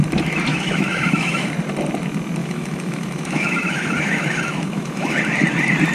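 Spinning reel being cranked in three spells of a second or so, with faint ticking of the mechanism, as a small hooked fish is reeled in.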